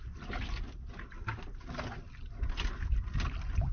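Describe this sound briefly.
Sea water sloshing and splashing against the hull of a small outrigger boat, over an uneven low rumble.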